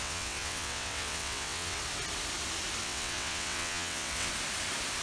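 Steady, even rushing of Munising Falls, a waterfall, with no breaks or changes.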